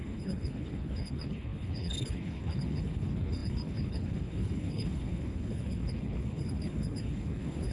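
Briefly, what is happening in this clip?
Steady low rumble of wind and surf.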